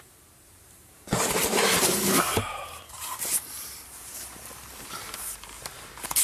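Close rustling and bumping of clothing and bedding as the camera is handled, starting after about a second of quiet and ending in a sharp knock, then lighter scuffs and clicks.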